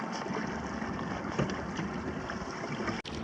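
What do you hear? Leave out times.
Water splashing and lapping along the hull of a Hobie sailing kayak under way, with wind buffeting the microphone.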